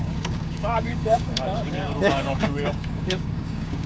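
Boat engine running with a steady low hum, under scattered voices on deck and a few sharp clicks.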